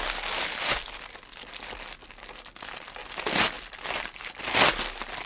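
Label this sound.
plastic bag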